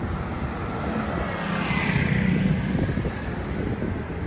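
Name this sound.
motor scooter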